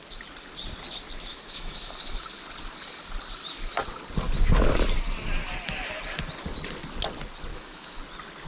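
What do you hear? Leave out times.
Baitcasting reel being worked.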